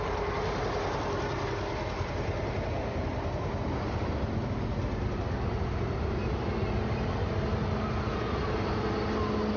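A vintage tractor's engine running as it drives slowly past, followed by a modern John Deere tractor's diesel engine coming closer and passing, its steady hum growing in the second half.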